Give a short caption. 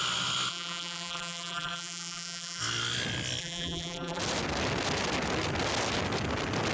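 Road noise from a moving vehicle.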